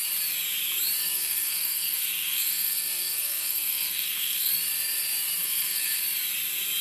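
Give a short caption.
Small electric toy RC helicopter's coaxial rotor motors whining steadily as it hovers.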